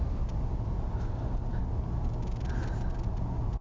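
Steady loud low rumble and hiss from the soundtrack of an old clinic-room video recording, with scattered faint clicks. It cuts off suddenly near the end.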